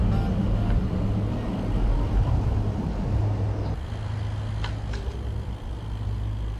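Steady low rumble of wind and road noise on a handlebar-mounted action camera as a road bicycle rides along, with a couple of sharp clicks about four and a half seconds in.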